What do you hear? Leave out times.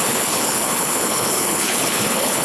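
Steady high-pitched outdoor hiss.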